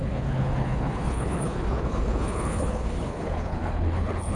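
Diesel earthmoving machinery working: excavators and a dump truck running steadily with a low engine hum. A faint high whine comes and goes three times.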